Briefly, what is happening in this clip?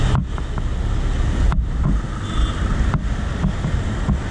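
Road traffic noise heard from a moving bicycle.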